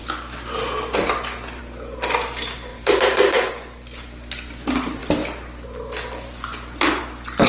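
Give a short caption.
A man sniffling, breathing hard and gulping water from a plastic cup in short, irregular bursts, his mouth burning from an extremely hot chili lollipop.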